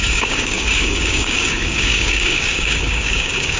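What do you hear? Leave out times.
Skateboard on asphalt: a faint rolling rumble under a steady hiss.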